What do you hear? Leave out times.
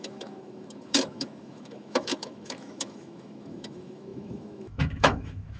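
Hand cable cutters biting through a thick 2/0 copper battery cable: scattered sharp clicks and metallic snaps as the blades work through the strands, with pauses between.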